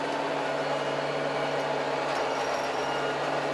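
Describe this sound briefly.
Diesel engine of a 75 hp tractor running steadily under load while it drives a rotary tiller through tall weeds, heard from inside the cab as a constant low drone.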